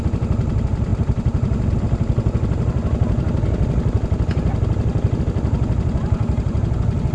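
Small motor scooter engine running at low speed while being ridden slowly over a rutted mud track, a steady low pulsing.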